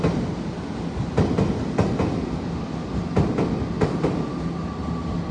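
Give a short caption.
Odakyu electric trains at a station platform: a steady low hum with a string of irregular clacks, like wheels going over rail joints and points.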